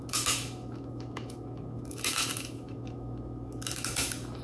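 Close-miked eating sounds of snow crab leg meat being bitten and chewed: sharp, wet, crackly mouth sounds in three short clusters, about half a second in, a little past two seconds, and around four seconds.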